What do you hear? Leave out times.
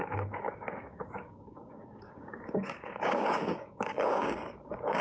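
Block ice coated in matcha and milk powder bitten and crunched between the teeth.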